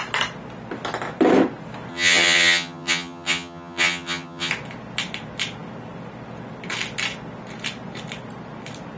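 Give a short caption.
Small metal screws clicking and rattling in a clear plastic storage box as fingers sort through them.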